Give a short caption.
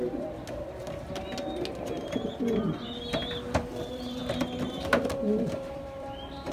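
Spanish pouter (Gorguero) pigeons cooing: low, repeated rolling coos, with faint higher chirps and a few small clicks.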